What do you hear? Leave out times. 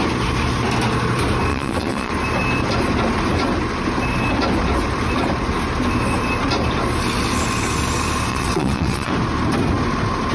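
Split-body Autocar ACX garbage truck running, with a steady high whine over the engine.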